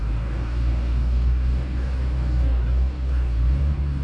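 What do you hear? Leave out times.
Infiniti G35's 3.5-litre V6 with an aftermarket Motordyne exhaust, heard from inside the cabin while driving slowly. It makes a steady deep rumble that rises and falls a little but never sharply revs.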